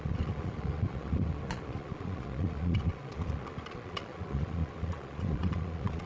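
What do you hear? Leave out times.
Small plastic clicks and taps from a black plastic soap dispenser bottle being handled and turned over, a handful of sharp ticks spread out over a steady low background whir.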